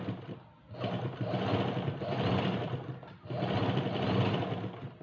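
Electric domestic sewing machine running as it stitches a t-shirt seam, in three runs with brief pauses between them. It stops about five seconds in.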